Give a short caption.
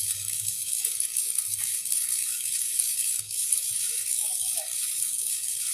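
Stick-welding arc (shielded metal arc welding) crackling and sizzling steadily as a flange is welded onto a 3-inch steel pipe.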